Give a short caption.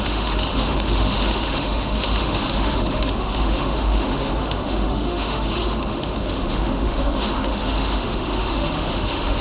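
A car driving through typhoon rain and strong wind: steady road and wind noise with rain on the car, and a deep rumble throughout.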